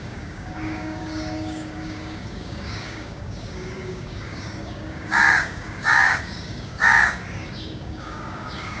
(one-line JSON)
{"title": "Chittaranjan Colony, Kolkata, West Bengal, India - Early morning sounds from the roof of my flat, Kolkata", "date": "2018-04-15 05:30:00", "description": "The mic is placed on the roof of my flat. You hear lots of birds, mostly, crows, cuckoos, doves, sparrows etc., distant train horns, ac hum, and occasional traffic. Summers are normally busy from early mornings.", "latitude": "22.49", "longitude": "88.38", "altitude": "9", "timezone": "Asia/Kolkata"}